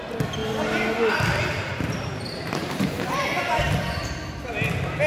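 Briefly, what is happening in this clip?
Basketball bouncing on a sports-hall floor during play, with indistinct voices of players and spectators, in a large hall.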